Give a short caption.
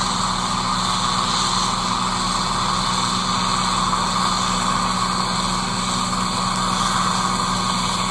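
Gleaner combine harvester running steadily while its unloading auger empties grain into a truck: an even, unchanging machine hum.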